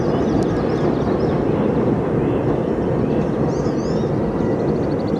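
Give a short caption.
Short freight train rolling past, a steady rumble of wheels on rail that slowly fades as it moves away.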